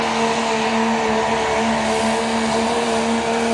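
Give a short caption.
Cummins turbo-diesel pickup in the 2.6 diesel four-wheel-drive class, running at full throttle while dragging a weight-transfer pulling sled.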